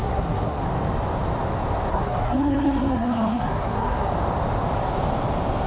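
Wind rushing over the microphone with engine and road noise from a Can-Am Spyder RT-S roadster riding at speed. A brief falling tone comes about halfway through.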